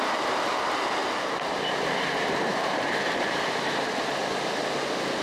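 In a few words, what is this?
vehicle engine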